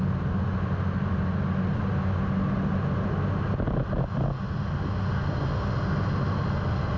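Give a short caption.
Microlight trike's engine and pusher propeller droning steadily in cruise flight.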